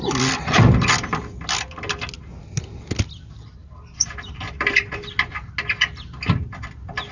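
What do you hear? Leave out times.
Socket ratchet clicking in long runs of rapid strokes as a 15 mm bolt on the old front sway bar is backed out.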